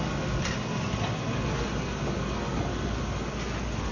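Steady background noise of a crowded store, a low rumble with a general hum, broken by one sharp click about three quarters of half a second in.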